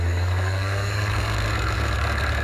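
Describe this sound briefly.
Onboard sound of a Praga Baby 60 racing kart's small engine running hard, its pitch rising and falling again and again with the throttle, over the hiss of tyres throwing up spray on a wet track.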